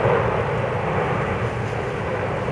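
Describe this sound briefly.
Airbus A350's twin Rolls-Royce Trent XWB turbofan engines heard in flight as it passes overhead: a steady, even rushing jet noise.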